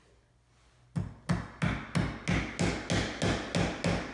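Child's small claw hammer driving a small nail into a pine kit piece: a steady run of about a dozen even blows, roughly three a second, starting about a second in.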